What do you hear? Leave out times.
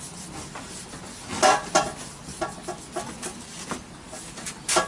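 Metal motorcycle exhaust parts handled and rubbed at a wooden workbench: a faint scraping run broken by scattered sharp knocks and clinks of metal.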